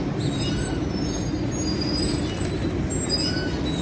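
Steady low rumble of city traffic, with short high chirps scattered throughout.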